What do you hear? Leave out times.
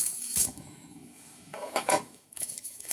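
Plastic shrink wrap crinkling in several short bursts as a card is worked out of it.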